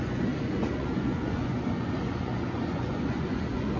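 Steady background hum and rush of aquarium filters and air pumps running in a room full of fish tanks.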